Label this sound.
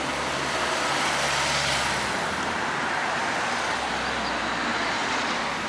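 vehicle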